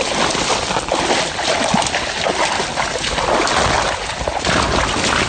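Footsteps through brush and dry leaf litter: a continuous rustling and crackling with many small snaps of twigs and leaves as someone pushes quickly through the undergrowth.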